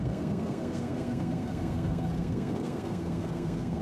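Tow boat's engine running steadily under way, with rushing wind and water noise.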